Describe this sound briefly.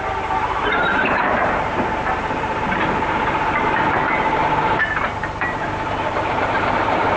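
Freight train of tank wagons running slowly past, with a steady whine and occasional clanks from the wagons.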